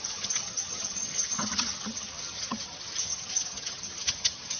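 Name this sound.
insects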